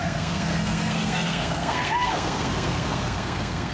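Engine of a tall-lifted pickup truck running as it drives past in street traffic, a steady low drone.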